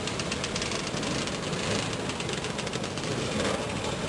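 Several Lambretta scooters' small two-stroke engines running as they ride slowly past one after another, their exhausts giving a rapid ticking buzz.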